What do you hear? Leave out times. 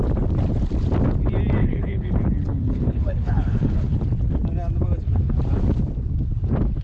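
Wind rumbling on the microphone over the wash of choppy sea around a small open fishing boat, steady throughout. Brief snatches of voices come and go.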